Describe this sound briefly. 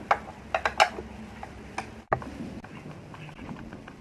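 Steel screwdriver clicking against the screws and plastic case of an old telephone as its base screws are undone.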